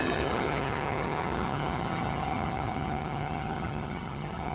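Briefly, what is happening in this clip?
Red LHB passenger coaches of an Indian express train running past at speed, their wheels and bogies on the rails making a loud, steady rushing rumble.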